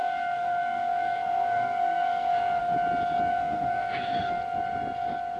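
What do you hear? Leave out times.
A loud steady high-pitched tone that holds one pitch throughout, over the low, uneven rumble and knocking of the Iyotetsu 5000-series low-floor tram's wheels rolling slowly across depot points.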